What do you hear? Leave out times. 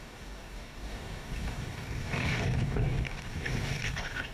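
Canoe paddle strokes.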